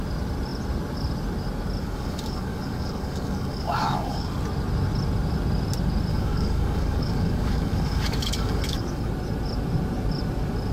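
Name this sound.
insect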